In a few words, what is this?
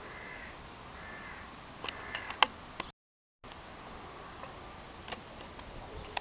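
animal call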